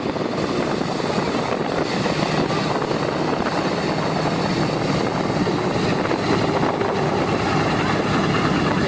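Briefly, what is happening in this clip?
A B-17 Flying Fortress taxiing past, its four Wright Cyclone nine-cylinder radial engines running steadily at low taxi power.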